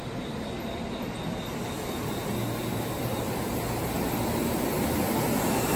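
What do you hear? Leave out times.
Ueno-Tokyo Line electric commuter train pulling into the platform and passing close by, the running noise of its wheels and motors growing steadily louder as the cars go past.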